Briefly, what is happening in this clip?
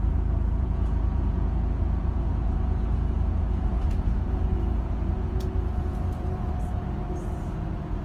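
Bus cabin noise while driving: a steady low engine drone and road rumble, with a few faint clicks and rattles.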